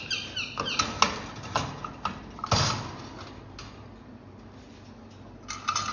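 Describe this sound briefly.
Clinks, knocks and rattles of feeding dishes and wire birdcage doors being handled as food is put into the cages. They come in scattered clusters with quieter gaps between.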